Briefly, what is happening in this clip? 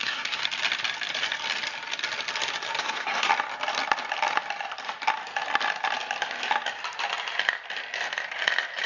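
Many glass marbles rolling and clattering down a translucent plastic marble run, a dense, rapid clicking of marble on marble and marble on plastic track.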